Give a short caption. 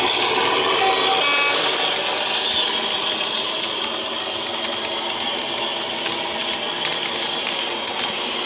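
Factory-fitted DCC sound of a model Class 37 diesel locomotive.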